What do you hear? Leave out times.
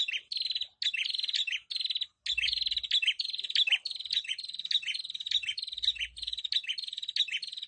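Prenjak songbird calling.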